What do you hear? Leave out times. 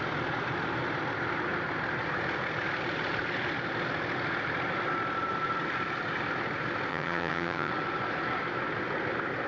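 Three English Electric ZB diesel-electric locomotives working hard, hauling a heavy paper train up a grade.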